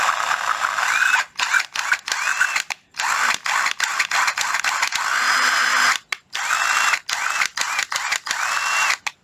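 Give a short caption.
A few light clicks and taps.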